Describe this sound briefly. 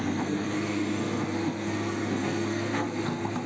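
Tata Hitachi hydraulic excavator's diesel engine running under load, its pitch dipping and recovering again and again as the boom and bucket are worked. Scattered knocks and scrapes come from the bucket digging into stony soil.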